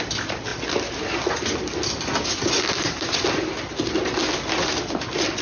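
Three-week-old Siberian husky puppies nursing: a busy patter of wet suckling and smacking clicks, with small puppy squeaks and grunts mixed in.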